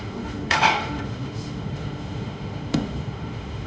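Ceramic plates and bowls clattering as they are lifted off the dough sheet covering a pilaf cauldron and set down. The loudest clatter comes just under a second in, with a sharp single click about three seconds in.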